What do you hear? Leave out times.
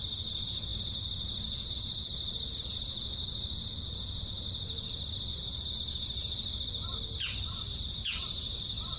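Outdoor ambience: a steady high-pitched insect drone.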